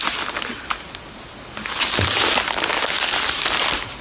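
Frosted plastic packaging bags crinkling and rustling as they are handled and shifted in a stack, louder and busier in the second half, with a soft thump about two seconds in.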